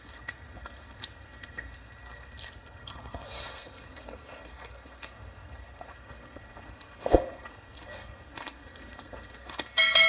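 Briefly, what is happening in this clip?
Close-miked eating sounds: chewing and mouth clicks, wooden spoon and fork clicking in a ceramic bowl, and slurps of soup.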